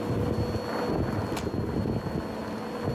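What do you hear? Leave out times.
Bissell OnePass upright vacuum cleaner running on carpet with a steady motor hum, sucking up deflated balloons and styrofoam chunks.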